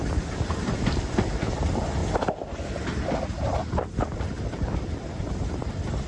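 Wind buffeting the microphone over the steady rumble of a moving steam-hauled train, BR Standard Class 5 Camelot, with scattered clicks of the wheels running over the track.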